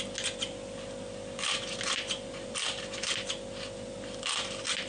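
Kitchen scissors snipping spring onion stalks: a series of short, crisp cuts at irregular intervals, several in quick pairs.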